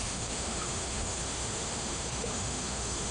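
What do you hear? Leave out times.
Steady, high insect trilling over quiet outdoor ambience at a pond edge.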